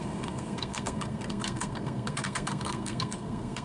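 Typing on a computer keyboard: a quick, irregular run of key clicks that starts about a second in, comes thickest in the second half and stops just before the end.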